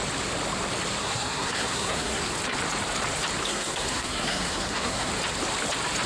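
Water rushing and splashing along the hull of a sailboat under way: a steady hiss with scattered sharp splashes, one louder about two and a half seconds in.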